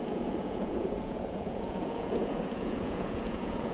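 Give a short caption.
Meepo Mini 2 electric skateboard's wheels rolling over coarse asphalt, a steady road rumble mixed with wind on the microphone.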